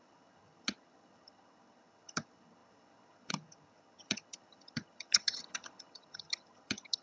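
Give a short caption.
Computer mouse clicking.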